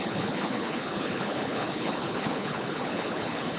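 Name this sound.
water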